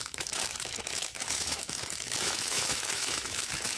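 Clear plastic bag crinkling steadily as hands work a squishy toy out of its wrapping.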